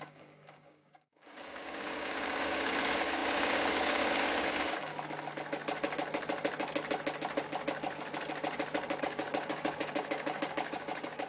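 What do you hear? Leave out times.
Elna Stella TSP electric sewing machine stitching through thick layers of denim: the motor runs with fast, even needle strokes.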